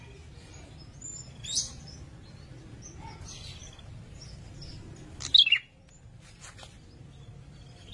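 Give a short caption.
Male ashy tailorbird repeating a short, sharp, high call, each note dropping in pitch.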